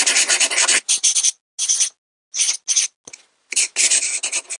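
Pen nib scratching on paper in short writing strokes: a quick run of scribbling at the start, then separate strokes with gaps, and another run of scribbling near four seconds. Near the end a soft, steady hiss comes in.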